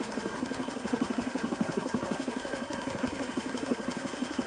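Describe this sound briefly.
Domestic sewing machine running at a steady speed, doing free-motion zigzag stitching.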